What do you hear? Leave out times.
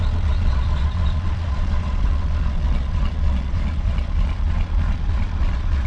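A truck's diesel engine idling steadily, freshly started after preheating the glow plugs, while air pressure builds in the brake circuits.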